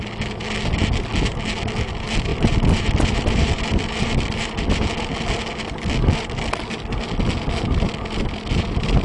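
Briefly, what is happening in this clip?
Bicycle ride heard from a bike-mounted camera: wind buffeting the microphone over the rumble and rattle of the tyres and frame, with many small knocks from bumps.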